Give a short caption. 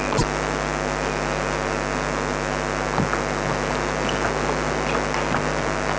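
Steady electrical hum under scattered sharp clicks of a table tennis ball being struck and bouncing.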